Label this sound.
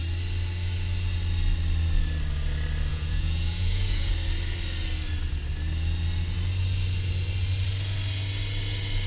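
motorcycle engine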